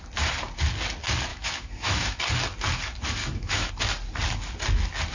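Thin plastic bag crinkling in irregular bursts, a few times a second, as hands wrap and press it around a ball of pastry dough.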